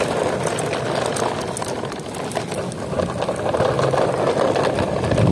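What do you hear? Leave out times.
Plastic toy trucks rolled across rough concrete: a steady gritty rumble of the hard plastic wheels.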